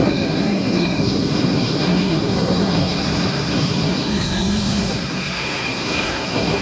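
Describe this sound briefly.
Toronto streetcar running along the street, heard from on board: a steady rumble of wheels on rail.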